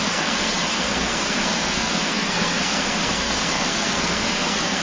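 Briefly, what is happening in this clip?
Steady whir of an electric fan running: an even hiss with a low hum underneath.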